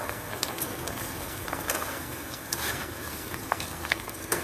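Hot oil sizzling in a steel kadai as a batch of flakes deep-fries in a mesh strainer, with scattered light crackles and pops.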